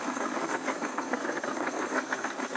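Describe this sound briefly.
1899 Buffalo Pitts threshing machine running, a steady, fast mechanical clatter from its belts and moving parts while it threshes.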